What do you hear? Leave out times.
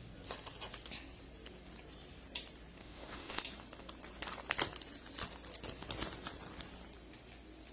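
Crinkling and tearing of Kinder Joy packaging as it is handled: the peel-off lid of the toy pod, the small paper wrappers and the folded leaflet. The crackles come in scattered clusters.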